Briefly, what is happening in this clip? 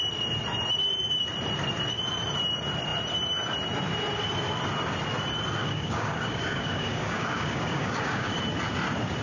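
Rail train of flatcars loaded with long welded rail rolling past, its wheels rumbling on the track with a steady high-pitched squeal that wavers slightly in pitch.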